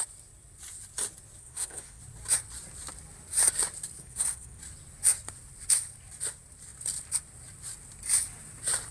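Several steel shovels digging into sand and gravel by hand: short, sharp scrapes and crunches at an uneven pace, about two a second, as sand is loaded into a dump truck.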